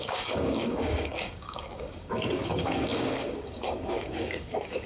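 A person slurping a mouthful of black bean sauce noodles and chewing, wet mouth sounds picked up close by a clip-on microphone. There are two longer slurping stretches, one starting just after the beginning and one about halfway through, with small wet clicks between.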